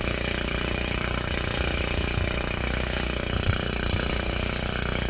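Engine of the motorboat towing the banana boat running steadily at speed, over the rush of water and spray.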